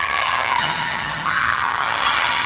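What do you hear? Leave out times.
A volleyball rally on an indoor gym court.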